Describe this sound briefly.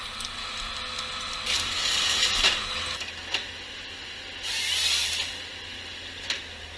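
Timberjack 1470D forest harvester working at a distance: the machine running steadily.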